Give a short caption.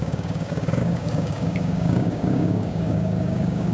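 Toyota Sports 800's air-cooled flat-twin engine running as the car drives off.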